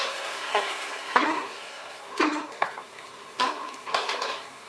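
Mixed vegetables frying in a nonstick frying pan as hot water is added: the sizzle surges sharply about six times and dies back after each surge.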